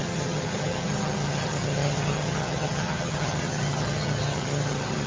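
A steady, unbroken low hum of a running machine, with even background noise over it.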